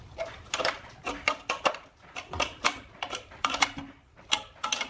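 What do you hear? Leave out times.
Steel combination wrench clicking and clinking against a nut and bolt as the nut is tightened, in quick irregular runs with short pauses; some clicks ring briefly.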